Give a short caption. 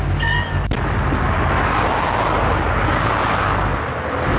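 Hammer blows on a heavy lorry trailer's steel wheel rim during a roadside tyre change.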